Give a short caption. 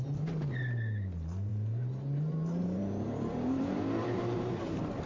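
Turbocharged VW Golf VR6 six-cylinder engine at full throttle, heard from inside the cabin, on a hard acceleration run. The engine note climbs and drops back at each of several gear changes while the car pulls to about 200 km/h.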